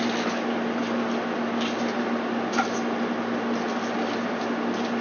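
Fried tempura pieces being handled on a paper-towel-lined plate: faint, scattered rustling and crinkling, with one small click about two and a half seconds in, over a steady low hum.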